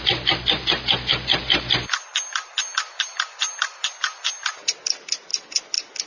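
Clock-like ticking, about five even ticks a second. A low background hum under it cuts out about two seconds in, leaving the ticks alone.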